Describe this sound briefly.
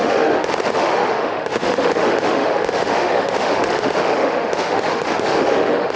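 A fireworks cake (compound battery) firing a dense, continuous barrage of shots and bursts.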